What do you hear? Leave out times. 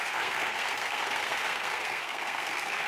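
Audience applauding, a dense, even clapping held at a steady level.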